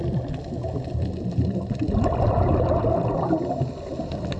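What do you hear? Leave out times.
Underwater sound of scuba divers breathing through their regulators.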